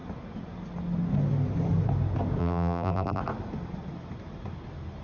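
Clear plastic treat tub being handled: a quick run of about five sharp clicks a little past the middle, over a low background rumble.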